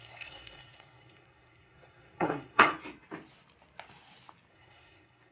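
Warm water poured into flour in a plastic bowl, then hands mixing it into dough, with a few sharp knocks against the bowl about two and a half seconds in.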